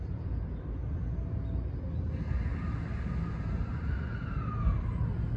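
JR 209 series electric train's traction inverter starting up as the train pulls away: a whine of several tones comes in about two seconds in, one of them falling in pitch, over a steady low rumble.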